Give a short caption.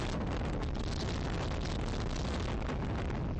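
Strong storm wind blasting across a phone's microphone: a loud, constant low rumble with no let-up, the breaking surf lost inside it.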